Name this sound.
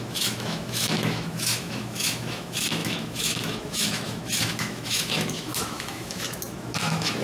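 scissors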